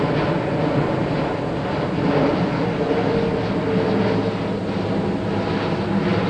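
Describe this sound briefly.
Jet airliners on final approach: an Airbus A350 passing with its Rolls-Royce Trent XWB turbofans at approach power, a continuous jet rumble with faint engine tones.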